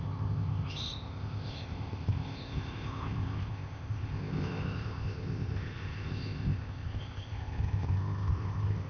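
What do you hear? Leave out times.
Yamaha XT250's single-cylinder engine running at low speed, heard from a distance: it eases off as the bike slows to a stop and revs up again as it pulls away in first gear.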